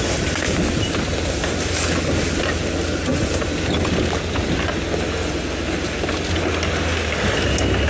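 Open safari vehicle's engine running low and steady as it drives slowly over a sandy bush track, with scattered sharp clicks and knocks, the loudest just under half a second in and again about three and a half seconds in.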